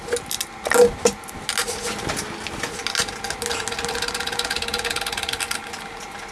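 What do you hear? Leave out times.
Small screws being undone from a smart speaker's plastic housing and set down on a desk: scattered sharp metallic clicks and light taps of screws, tool and plastic parts being handled.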